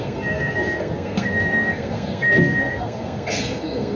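MRT train door warning beeper sounding a single high beep about once a second, three beeps in the first three seconds, over passenger chatter and cabin noise; a short burst of noise comes near the end.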